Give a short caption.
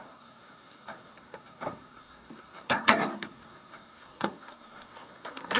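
Storm rain starting on window glass.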